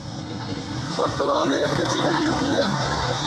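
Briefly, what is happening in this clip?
Many people talking over one another in a crowd.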